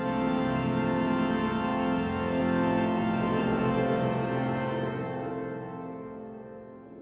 Centrum, Haarlem, Nederland - The Müller Organ
Two recordings made on Sunday July 12th 2015 in the Great Church, or Saint Bavo Church, in Haarlem.
Recorded with a Zoom H2. I could not prepare this recording and create a proper set-up; you might hear some noises in the 2nd piece caused by me moving the mic... but I liked the 2nd piece too much to turn this recording down.